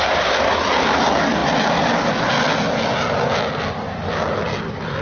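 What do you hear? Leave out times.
Eurofighter Typhoon fighter jets' twin turbofan engines roaring loudly and steadily at takeoff power through the takeoff run and the climb-out.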